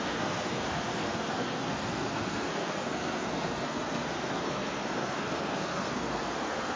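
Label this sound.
rapids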